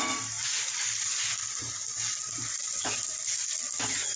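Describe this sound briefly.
A garlic paratha frying in a little oil in a nonstick pan, sizzling, while a steel spatula taps and scrapes against the bread and pan.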